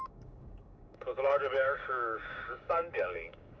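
A short two-tone beep from a handheld two-way radio, then a voice coming through its small speaker for about two seconds, thin and tinny with no bass.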